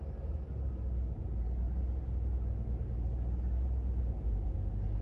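Volvo B7RLE single-deck bus under way: its rear-mounted straight-six diesel and road noise heard inside the passenger saloon as a steady low drone.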